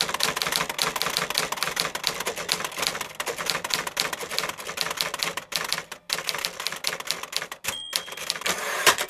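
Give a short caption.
Typing on a 1925 Corona Four four-bank portable typewriter.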